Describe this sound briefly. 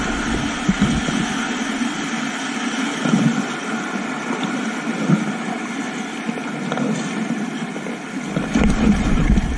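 River water rushing and splashing around a whitewater kayak, picked up by a body-mounted action camera.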